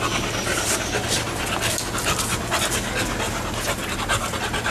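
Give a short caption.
Boxer dog panting quickly and steadily at close range.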